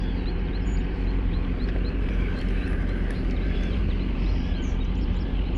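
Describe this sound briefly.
Small birds chirping here and there over a steady low hum of outdoor background noise.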